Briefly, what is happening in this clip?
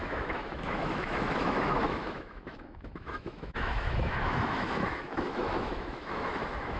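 Skis sliding and scraping over soft spring snow, a continuous rough hiss that swells and fades with each turn, with wind buffeting the microphone.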